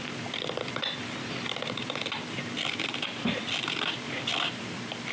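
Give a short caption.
Carving knife paring thin shavings from a green sycamore belt cup: a series of short, crisp slicing strokes in irregular bunches, the wet wood cutting softly.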